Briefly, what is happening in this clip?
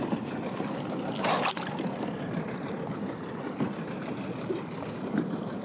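Seawater sloshing and lapping right at the microphone.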